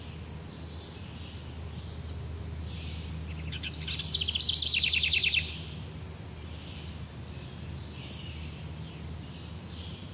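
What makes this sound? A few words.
insect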